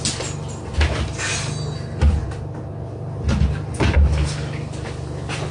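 Wooden kitchen wall-cupboard door being opened and shut, with a few footsteps and knocks. The loudest thuds come about two and four seconds in.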